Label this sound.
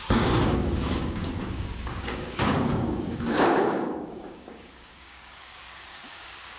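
steel panel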